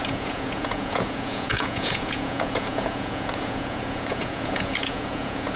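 Irregular keystrokes on a computer keyboard, scattered taps with a few louder clicks about one and a half seconds in, over a steady background hiss and faint hum.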